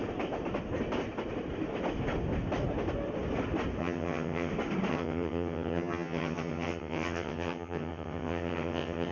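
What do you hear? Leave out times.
Passenger train running along the line, heard at an open carriage window: a steady rumble with a constant clatter of wheels over rail joints.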